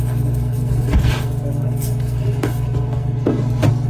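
A few sharp clicks and knocks of a metal spoon against a disposable aluminium foil pan as wet cornmeal dressing is stirred, over a steady low hum.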